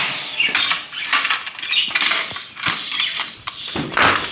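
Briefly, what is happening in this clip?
Budgerigars fluttering their wings and scrabbling in irregular bursts as they are moved by hand from a wooden carrier box into a wire cage, with a few short chirps.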